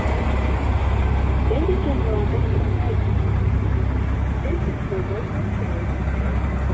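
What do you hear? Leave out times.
KiHa 40 diesel railcar idling at a station stop, a steady low engine rumble.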